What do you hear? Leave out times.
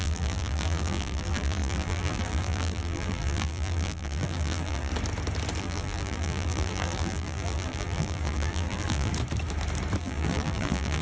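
Steady rain-like hiss of the pole-and-line boat's water sprayers spattering on the sea surface over a low engine drone. Scattered sharp knocks come through it as skipjack tuna are flicked aboard and hit the deck.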